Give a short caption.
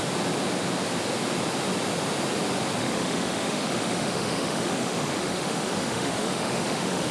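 Heavy steel rolling-mill machinery making a loud, even rushing noise, its character changing abruptly several times.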